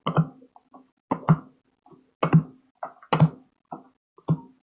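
Cardboard trading cards being flipped through by hand, each card slid off the stack and tapped onto the back of it, giving soft clicks about once a second, five in all.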